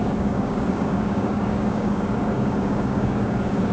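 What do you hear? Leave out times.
Car engine and road noise heard from inside the cabin, a steady drone with a few low hum tones, as the car drives uphill on a highway.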